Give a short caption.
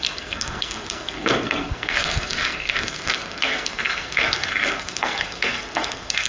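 Raw peanuts frying in hot ghee in an earthenware pan, with a steady sizzle. Scattered clicks and scrapes come from the nuts knocking about as a wooden spatula stirs them against the clay.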